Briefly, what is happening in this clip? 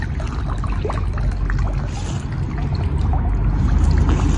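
River water trickling and sloshing off a shopping trolley as it is hauled out of the river, with a few metal knocks.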